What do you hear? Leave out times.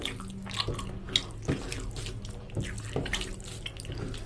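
Close-miked wet chewing and mouth smacking of chicken curry and rice, with many short sticky clicks. Fingers squish rice into the oily curry on a steel plate. A steady low hum runs underneath.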